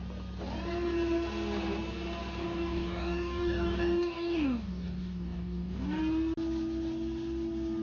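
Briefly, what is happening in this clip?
Whine of concrete-pour machinery.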